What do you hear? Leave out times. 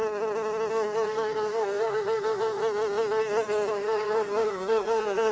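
Housefly buzzing in flight.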